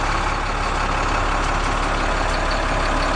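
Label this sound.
truck engine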